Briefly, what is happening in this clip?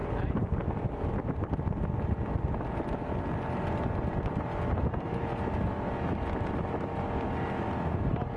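Rinker 242 Captiva bowrider running at speed, its sterndrive engine droning steadily under the rush of water from the wake and wind buffeting the microphone.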